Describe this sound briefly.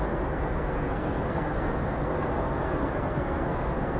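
Steady engine and tyre-on-road noise of a car driving at speed, heard from inside the cabin as it travels through a road tunnel.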